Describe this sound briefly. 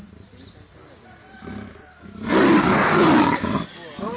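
A leopard trapped in a wire cage snarling.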